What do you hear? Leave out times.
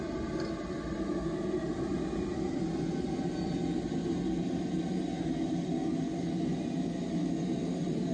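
GWR Grange-class 4-6-0 steam locomotive moving slowly with a steady hiss and rumble.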